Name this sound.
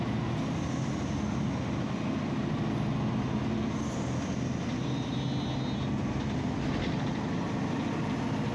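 bus engine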